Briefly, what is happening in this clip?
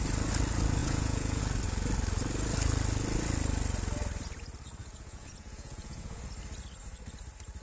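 Trials motorcycle engine running at low revs on a steep, rough downhill trail, with knocks and rattles of the bike over roots and rocks.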